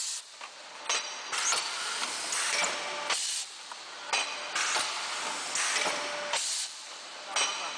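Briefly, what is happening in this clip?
JD-660B automatic plastic thermoforming machine running through its forming cycle.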